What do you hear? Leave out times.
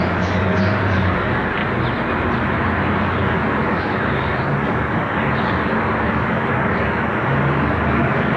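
A vehicle engine running steadily under a general outdoor hum.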